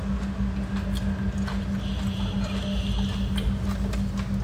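Ramen noodles being slurped and chewed, with a few light clicks of chopsticks against bowls, over a steady low hum.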